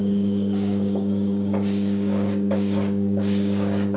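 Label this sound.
chalk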